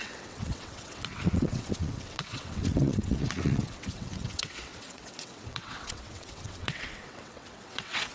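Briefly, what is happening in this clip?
Axe chopping into the trunk of a standing tree whose wood is partly punky.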